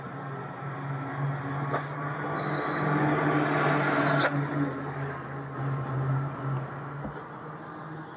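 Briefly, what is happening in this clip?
Trucks and cars passing on a hill road, their engines and tyres swelling and fading.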